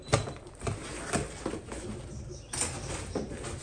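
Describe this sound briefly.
Cardboard shipping box being opened by hand: irregular rustles, scrapes and knocks of cardboard, tape and packing.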